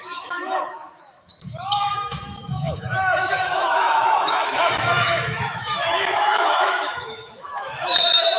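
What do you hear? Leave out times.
Volleyball rally in a gymnasium: sharp ball contacts amid players' and spectators' shouts and cheers, echoing in the large hall.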